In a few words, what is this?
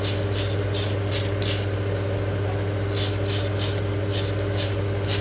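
airbrush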